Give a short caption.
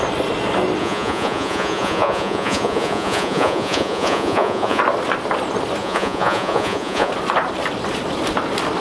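Carrot-handling machinery running steadily with a hum: a Grimme hopper-loader and elevator, and a tractor pulling a loaded trailer. The sound breaks off in three brief silent gaps.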